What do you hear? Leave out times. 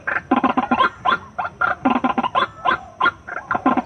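White-breasted waterhen calling.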